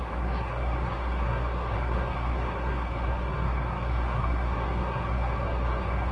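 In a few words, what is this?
metal lathe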